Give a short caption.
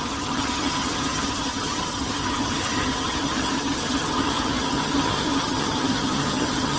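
Band sawmill running steadily, its blade sawing a squared log lengthwise into a slab.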